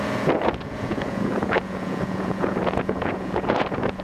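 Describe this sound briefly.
Detroit Diesel engine of a 1978 P&H 300A hydraulic truck crane running at a steady speed.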